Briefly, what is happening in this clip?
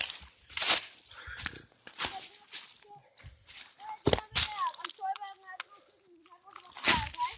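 Irregular rustling and crunching from a climber moving on a steep, leaf-covered slope.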